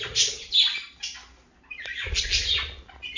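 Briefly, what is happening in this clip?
Pet budgerigars chirping and chattering in repeated bursts of high, busy calls.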